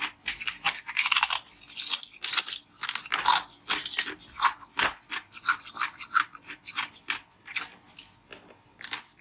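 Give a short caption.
Ice being bitten and chewed close to the microphone.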